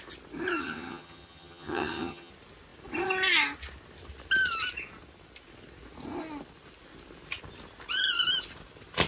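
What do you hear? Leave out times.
Four-week-old Ragdoll kittens mewing.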